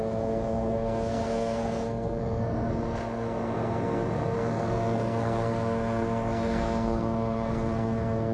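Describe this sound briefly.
Paramotor engine and propeller running steadily at cruise, its pitch dipping and rising slightly a few times with the throttle.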